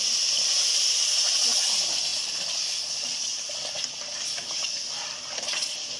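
Water poured into a hot pan of semolina fried in ghee with sugar, hissing steadily as it hits the hot fat and boils up, the hiss easing off slowly; a few faint clicks near the end.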